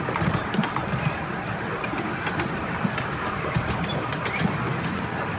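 Miniature ride-on train car rolling along its track: a steady low rumble with irregular clacks and knocks from the wheels and the car.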